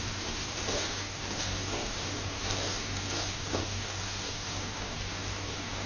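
Sliced onions and green chillies sizzling in hot oil in a metal pot while being sautéed, with a metal spoon stirring and scraping through them about once a second.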